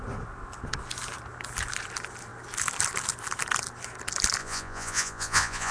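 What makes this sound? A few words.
card pack wrapper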